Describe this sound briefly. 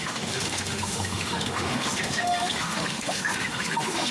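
Milk pouring in a stream into a large pan already full of milk, making a steady splashing.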